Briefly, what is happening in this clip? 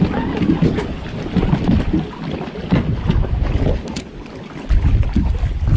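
Wind buffeting the microphone in uneven gusts. A few sharp knocks of handling noise from the rod and reel are heard.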